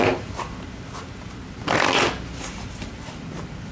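Tarot cards being shuffled: two short riffling bursts, one at the start and another about two seconds in.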